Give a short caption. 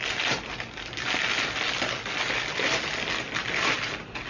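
Plastic mailer bag crinkling and rustling as it is handled and opened.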